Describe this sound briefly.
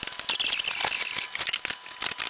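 Plastic spreader scraping and squeaking through polyester body filler, mixing it on a board and spreading it over a steel motorcycle fuel tank. The strokes come in short bursts.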